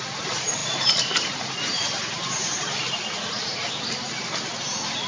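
Forest ambience: scattered short, high bird chirps over a steady background hiss, with a couple of sharp clicks about a second in.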